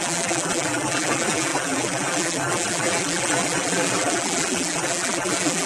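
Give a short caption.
Wright R-1820 Cyclone radial engines of a B-17 bomber running steadily at low power on the ground during startup.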